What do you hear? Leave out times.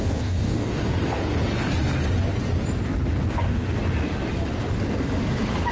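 Double-stack intermodal well cars of a CSX freight train rolling past close by: a steady, loud rumble of steel wheels on rail.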